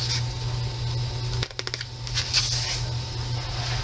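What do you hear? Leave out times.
Paper rustling and sliding as a page of a large paperback coloring book is turned and smoothed by hand, in a few short swishes, over a steady low hum.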